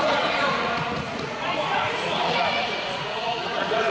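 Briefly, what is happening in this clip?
Many children's voices chattering and calling over one another in a gymnasium, with balls thudding and bouncing on the hardwood floor.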